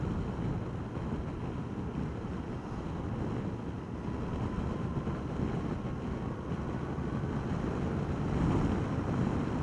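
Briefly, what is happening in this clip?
Wind rush and road noise of a Yamaha FJR1300 motorcycle riding at speed, heard through a helmet-mounted camera's microphone.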